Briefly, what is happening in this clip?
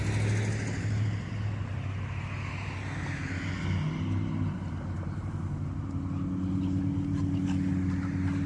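A motor vehicle's engine running steadily.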